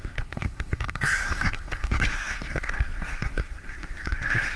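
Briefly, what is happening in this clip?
Cold lake water sloshing and splashing close to the microphone as a person moves about chest-deep in it, with many irregular sharp clicks and knocks throughout.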